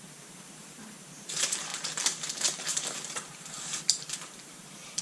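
Plastic candy bag crinkling in irregular quick crackles as hands dig into a bag of sour gummy worms, starting about one and a half seconds in.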